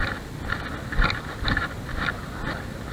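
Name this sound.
footsteps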